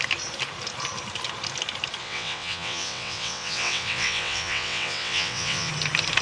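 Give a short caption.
Coated chicken pieces deep-frying in a pan of hot oil: steady sizzling with many small crackles and pops.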